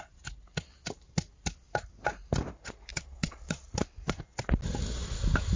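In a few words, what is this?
knife chopping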